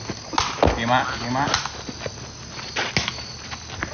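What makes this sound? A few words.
knock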